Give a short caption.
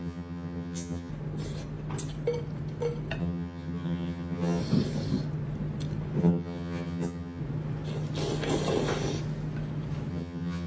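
Chopsticks clicking and scraping against a plate and a metal bowl as braised fish in sauce is picked apart and eaten, with short wet eating sounds between the clicks. A steady low hum runs underneath.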